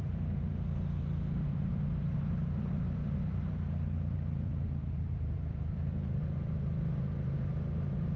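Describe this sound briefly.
Vehicle engine running steadily under way, a loud, even low drone with no change in speed.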